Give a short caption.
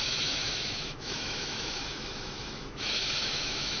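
A person breathing loudly through the nose close to the microphone.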